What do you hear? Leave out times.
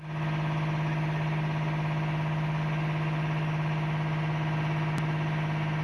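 Boat engine running with a loud, steady hum.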